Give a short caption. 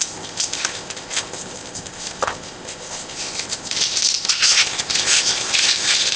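Garlic bulbs broken apart and the cloves peeled by hand on a wooden cutting board: dry papery skins crackling and tearing, with many sharp clicks and knocks on the board throughout.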